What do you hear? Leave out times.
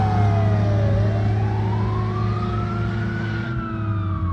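1968 Seagrave FWD fire truck's sirens wailing as the truck drives away, pitch and loudness sinking as it recedes.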